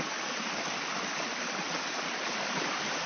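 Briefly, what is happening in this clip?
Steady rush of flowing stream water, an even hiss without distinct splashes.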